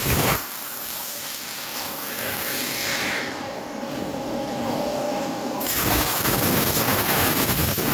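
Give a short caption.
CNC plasma cutter's torch cutting steel plate in repeated bursts.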